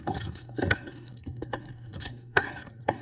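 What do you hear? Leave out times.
Wooden spatula knocking and scraping against a metal pan as a thick cooked tomato and onion mixture is scraped out into a glass bowl: about a dozen irregular sharp knocks.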